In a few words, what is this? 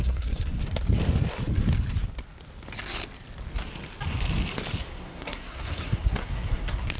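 inline skates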